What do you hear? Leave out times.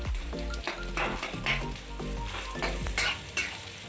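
Sliced onions and green chillies sizzling in hot oil in a kadhai while a metal spatula stirs them. The spatula scrapes and knocks against the pan many times at irregular intervals.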